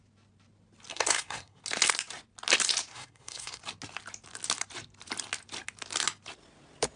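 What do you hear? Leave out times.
Clear slime being pressed, squished and stretched by hand, giving rapid sticky pops and crackles, with denser crackling bursts.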